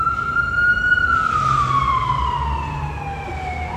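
Emergency vehicle siren wailing: the pitch climbs slowly to a peak about a second in, falls slowly over about three seconds, and starts to climb again near the end, over a low rumble.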